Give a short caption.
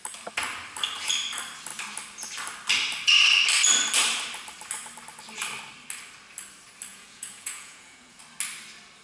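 Table tennis rally.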